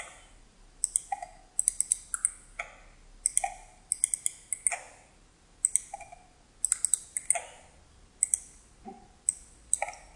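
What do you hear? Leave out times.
Computer mouse buttons clicking in short runs of two or three, again and again, as cells are selected and pasted into row by row.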